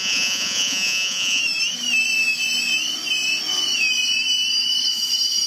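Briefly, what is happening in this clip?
Amtrak passenger train passing.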